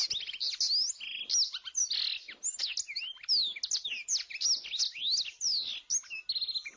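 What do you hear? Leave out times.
Domestic canary singing in three bouts of rapid trills and sweeping whistled chirps, with short silent gaps between them.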